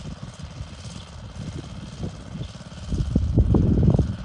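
Wind buffeting the phone's microphone: a low, uneven rumble that gusts louder about three seconds in.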